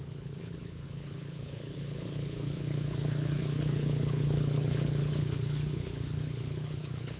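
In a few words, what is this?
vehicle engine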